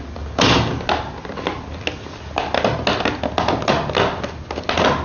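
Knocks and taps of a channel strip being pressed by hand onto the edge of a particleboard shelf panel: one sharp knock about half a second in, then a run of quicker, lighter taps and clicks as it is pushed along the edge.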